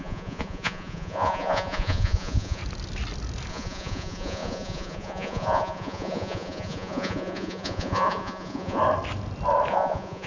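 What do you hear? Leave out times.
A homemade tandem bicycle, built from two old bicycles, ridden along a concrete lane: faint rolling with occasional clicks, under short scattered bursts of distant voices.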